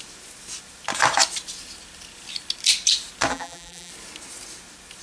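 Hands handling yarn and a metal yarn needle close to the microphone: a short burst of scratchy rustling about a second in, then a few sharp scratches and clicks about two and a half to three and a half seconds in, with quiet room tone between.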